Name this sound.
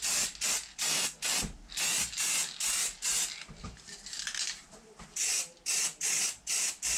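spray can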